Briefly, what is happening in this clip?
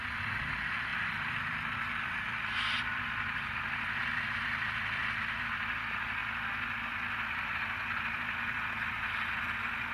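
N-scale model freight train rolling along the track: a steady rushing rattle of small metal wheels on rail, with the diesel engine sound from the locomotives' ESU LokSound sound decoders running low underneath.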